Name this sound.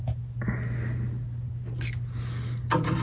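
metal tools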